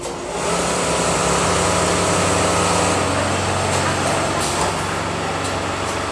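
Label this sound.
sewing machine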